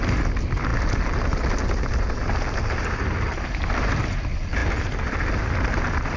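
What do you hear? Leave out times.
Wind buffeting the microphone and tyres running over the trail during a fast mountain-bike descent, a dense rumbling rush.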